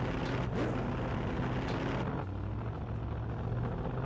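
Vehicle engine running with a steady low drone, with a brief rise and fall in pitch about a second in.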